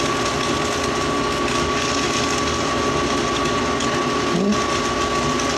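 A steady mechanical hum with a few fixed tones, plus a short rising sound about four and a half seconds in.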